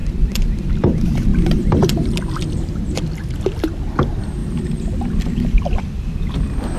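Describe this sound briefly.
A hooked catfish splashing at the surface beside a small boat, with water sloshing against the hull. A few sharp clicks and knocks come through.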